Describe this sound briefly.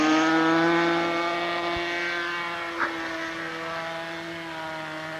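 Small engine of an RC model airplane running at takeoff.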